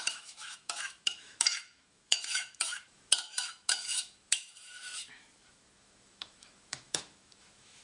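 Metal spoon scraping and clinking against the inside of a stainless steel saucepan in a dozen or so quick strokes, scraping out the last of the custard. The strokes stop about five seconds in, followed by a few light taps.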